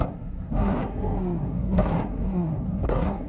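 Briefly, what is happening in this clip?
Audi allroad 4.2 V8's exhaust heard through the stock rear mufflers with the cut-off valves closed, the stationary engine revved in quick repeated throttle blips.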